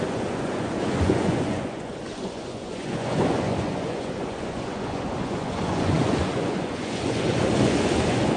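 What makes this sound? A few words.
rushing noise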